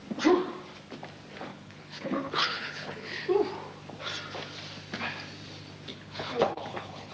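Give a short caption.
Several men making short indistinct vocal sounds, grunts, mutters and brief exclamations, mixed with scattered knocks and rustles as they move about, over a steady low hum.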